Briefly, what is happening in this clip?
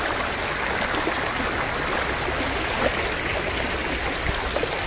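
Shallow stream rushing and splashing steadily over stones and small rapids.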